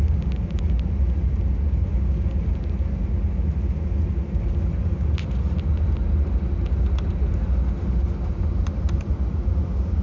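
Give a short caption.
Cabin noise of an Airbus A319 taxiing: a steady low rumble from the engines at taxi power and the rolling airframe.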